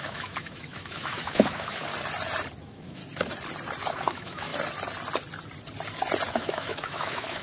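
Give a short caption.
Grainy red dirt crumbling in water in a plastic tub as hands break it up and swirl it: wet grit trickling and water sloshing, with scattered small clicks of grains.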